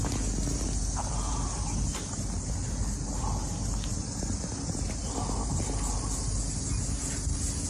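Steady high-pitched buzzing of insects, with a few faint ticks here and there.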